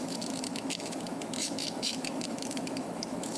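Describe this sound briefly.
Steady hum of a ship's deck machinery.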